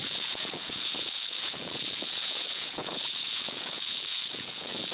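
Steady wind noise buffeting the microphone on open water, with water rushing and splashing and a few short knocks.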